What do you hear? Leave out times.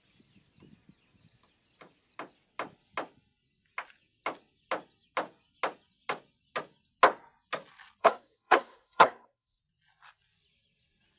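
A hammer driving nails into timber. There are three sharp blows.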